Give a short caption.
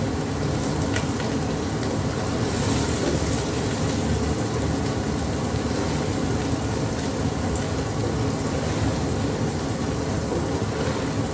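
Chopped onions frying in desi ghee in a stainless steel pot, a steady sizzle, with a wooden spatula stirring and scraping against the pot now and then.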